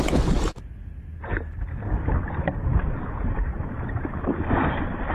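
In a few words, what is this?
splashing water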